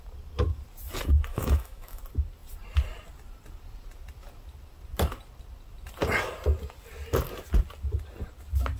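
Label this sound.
clicking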